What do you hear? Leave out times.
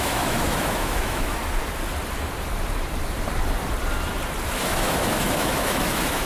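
Ocean waves washing.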